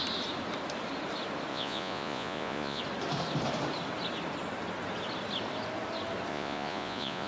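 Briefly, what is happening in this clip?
River water rushing steadily over shallow rapids.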